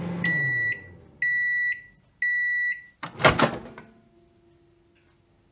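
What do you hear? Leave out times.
Microwave oven running with a low hum that winds down as its timer reaches zero.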